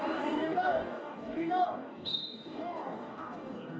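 Voices calling out loudly in a gym, with one short, shrill referee's whistle blast a little past halfway, restarting the wrestling bout.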